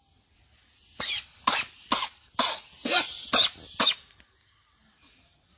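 A fit of harsh coughing: about seven loud coughs in quick succession, starting about half a second in and stopping about three and a half seconds in.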